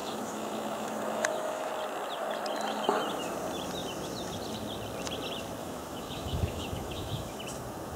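Birds chirping in many short, high notes that come thicker from about halfway through, over a steady outdoor hiss; a few dull low thumps near the end.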